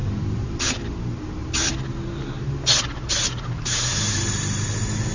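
Gallo Gun drain-clearing tool blowing gas into a PVC condensate drain line to clear debris. It gives several short hissing blasts, then a steady hiss from about four seconds in.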